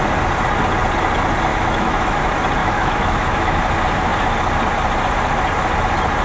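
A heavy engine idling out of sight: a steady, unchanging rumble with a constant low hum.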